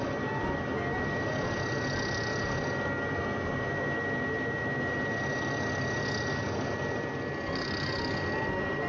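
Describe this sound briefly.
Drill press motor running with a steady high whine while its bit bores into a wooden block, with brief brighter swells as the bit cuts.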